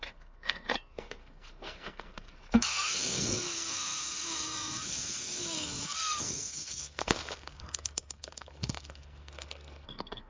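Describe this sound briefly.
Handheld power saw cutting stone.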